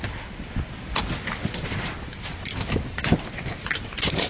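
Scattered light clicks and knocks of hand tools and metal parts being handled during engine work, irregular, with a quick cluster of clicks near the end.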